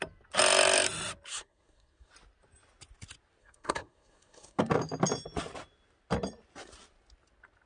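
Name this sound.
scooter engine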